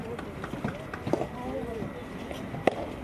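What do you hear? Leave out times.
Soft tennis rally.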